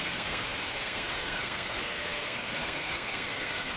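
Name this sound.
angle grinder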